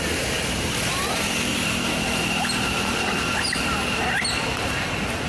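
A few short, high-pitched animal squeaks and chirps, the sharpest two in the second half, over a steady outdoor background hum.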